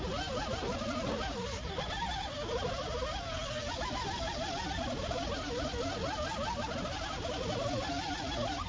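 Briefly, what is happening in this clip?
Small air-powered rotary tool with a small wheel running against a car door's paint to remove overspray. The sound is continuous.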